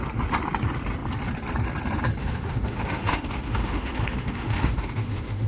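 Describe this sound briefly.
Low wind rumble on the microphone, with a few sharp clicks scattered through it.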